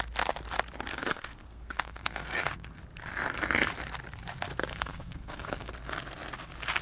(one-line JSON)
{"title": "lichens on stones, Portugal - lichens on stones", "date": "2012-07-19 16:30:00", "latitude": "40.85", "longitude": "-8.19", "altitude": "1050", "timezone": "Europe/Lisbon"}